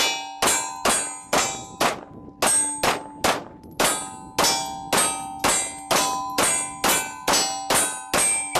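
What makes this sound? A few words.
gunfire on steel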